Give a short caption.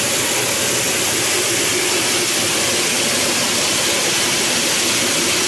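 Hammer-mill corn grinder driven by a small stationary engine, running steadily as corn is fed in and ground through a 5 mm screen. Its engine and the rushing grind blend into one loud, even mechanical noise.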